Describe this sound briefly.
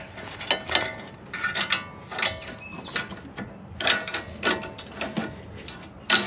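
Ratchet wrench with a 21 mm socket clicking in short, irregular strokes as it loosens the front sway bar end-link nut, with metal tool clinks.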